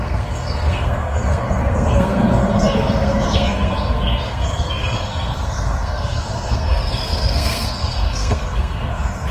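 Several wild birds chirping and calling over a steady low outdoor rumble, with one bird giving a fast trill about three-quarters of the way through.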